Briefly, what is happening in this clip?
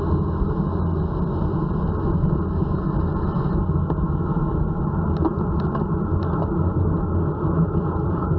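Wind rushing over the bike-mounted camera's microphone during a high-speed road-bike descent.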